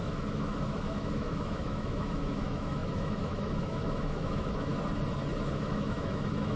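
Steady low mechanical hum and rumble with faint steady tones above it.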